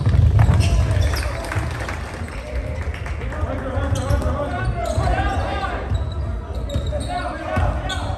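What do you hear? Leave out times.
Basketball being dribbled and bouncing on the hardwood court of a large gymnasium during a game, with voices of players and spectators throughout.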